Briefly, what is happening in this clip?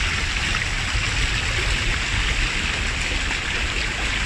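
Steady rushing of flowing river water.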